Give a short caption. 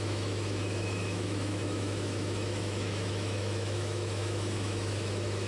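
Wood-Mizer portable band sawmill running steadily, its engine droning as the band blade saws a board off a squared log.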